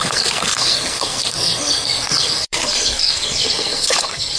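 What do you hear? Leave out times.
Water poured over vegetables in a metal pot.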